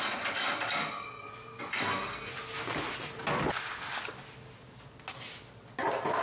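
Clattering and clanking of a wire-mesh storage locker and a marching snare drum carrier being handled: a string of metallic knocks and rattles, some with a short ring, the loudest a little after three and a half seconds in.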